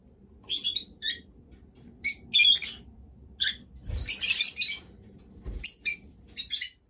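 Green-cheeked conure giving a string of short, high-pitched chirps and chattering calls in irregular bursts, some in quick pairs.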